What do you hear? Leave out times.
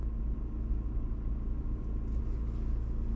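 A car driving along a dirt track, heard from inside the cabin: a steady low rumble of engine and tyres.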